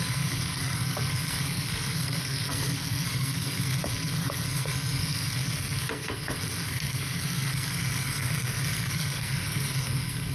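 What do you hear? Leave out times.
Chicken, mushrooms, green bell pepper and corn sizzling in a non-stick frying pan over a steady low hum, with scattered clicks as a wooden spatula stirs and knocks against the pan.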